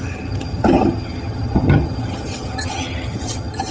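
A quiet kitchen with a few faint clicks and scrapes of small handling, one click a little under two seconds in; a single short spoken word about a second in.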